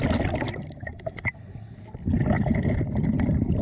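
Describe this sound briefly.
A scuba diver breathing through a regulator underwater.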